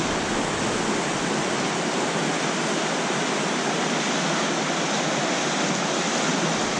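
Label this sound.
rapids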